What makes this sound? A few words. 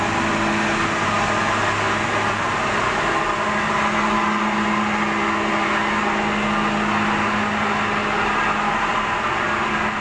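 siren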